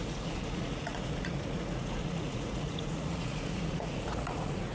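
Marinated mahi-mahi pieces sizzling steadily in hot olive oil in an aluminium frying pan, with a few sharp clicks of metal tongs against the pan.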